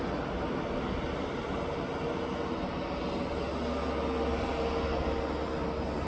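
Diesel engine of a New Holland tractor running steadily under load while it drives a PTO-powered rotary harrow puddling a flooded rice paddy, a continuous low hum with a steady whine above it.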